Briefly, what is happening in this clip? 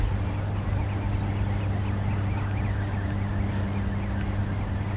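Boat motor running steadily with an even, unchanging hum.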